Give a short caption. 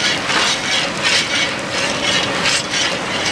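Chopped garlic frying in hot oil in a large iron kadai: a steady, crackling sizzle, with a metal spatula stirring and scraping in the pan.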